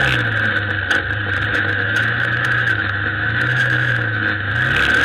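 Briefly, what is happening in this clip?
A vehicle's motor running while driving over sand, its pitch rising and falling with the throttle over a steady high whine.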